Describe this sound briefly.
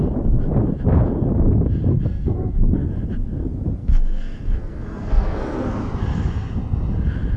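Wind buffeting a camera's microphone.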